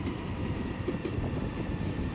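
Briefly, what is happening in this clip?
Steady road and traffic noise from a moving vehicle running alongside the Darjeeling Himalayan Railway steam toy train.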